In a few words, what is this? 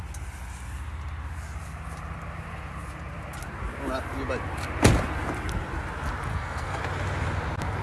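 wind noise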